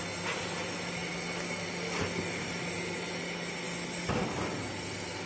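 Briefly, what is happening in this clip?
Dry ice block press machine running: a steady hiss over a low hum.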